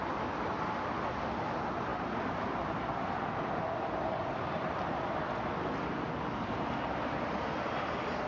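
Boeing 737-800's CFM56 jet engines running at high power as the airliner rolls down the runway: a loud, steady rushing noise, with a faint steady whine in the second half.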